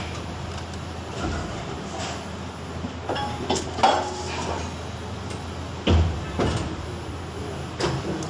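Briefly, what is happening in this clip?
Injection molding machine running with a steady hum.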